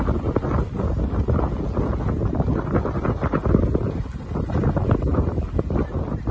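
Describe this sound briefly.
Wind buffeting the microphone outdoors.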